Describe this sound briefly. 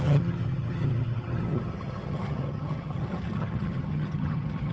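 Yamaha FX HO WaveRunner engine accelerating.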